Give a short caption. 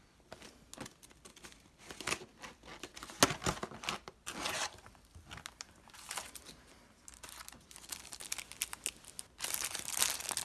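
Packaging crinkling and tearing as a yellow Amazon padded mailer is torn open and an LED strip light kit and its remote are unpacked from their wrapping.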